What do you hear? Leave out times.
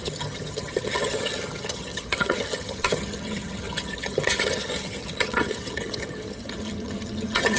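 A long-handled ladle stirring and scraping thick caldereta in a clay pot, knocking irregularly against the pot's sides.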